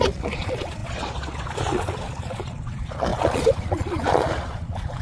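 Shallow water in an irrigation channel splashing in short bursts as children play in it, over a steady low rumble.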